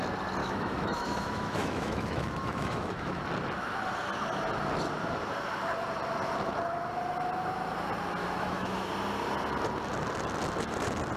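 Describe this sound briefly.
Go-kart motor heard onboard at racing speed, running loud, its pitch rising and falling again and again with the throttle through the corners, over a steady rushing noise.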